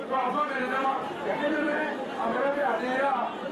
Togbe Tawiah St, Ho, Ghana - church of ARS service: Free praying by the fire
church of ARS service: Free praying by the fire. This is my favourite part where all churchmembers start to share their personal wishes and questions with the Almighty. Surely He is the Greats Multitasker. The sound for me is mesmerizing.